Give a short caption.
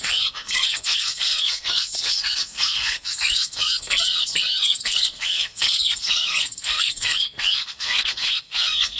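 Bird-call lure recording (suara pikat) played loudly through a speaker: a dense, unbroken stream of rapid high-pitched chirping and twittering, meant to draw small birds onto the lime-coated trap twigs.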